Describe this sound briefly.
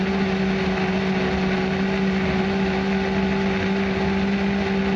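Countertop blender motor running steadily while pureeing a thick mash of cranberries, raisins and water.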